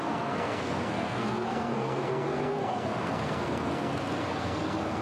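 Several short-track race car engines running at once, their pitch rising and falling as they rev.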